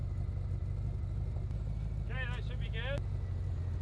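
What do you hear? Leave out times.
Tow truck engine running steadily while its boom is worked, with a strong deep hum.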